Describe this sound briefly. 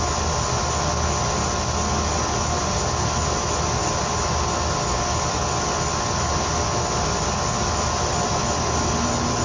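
Steady outdoor night ambience: insects trill continuously in a high, even band over a low, steady hum.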